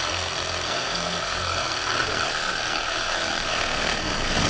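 Cordless reciprocating saw running steadily as its blade cuts through a whitetail buck's antler.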